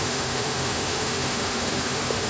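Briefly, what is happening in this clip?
Ship's engine-room machinery running: a steady mechanical drone with a constant hum underneath.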